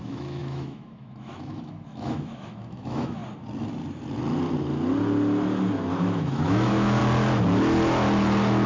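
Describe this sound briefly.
Monster truck engine revving in short blips.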